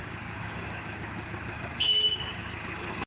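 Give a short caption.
Diesel engine of an Escorts Hydra 14 pick-and-carry crane running steadily as the crane drives with a tyre slung from its hook.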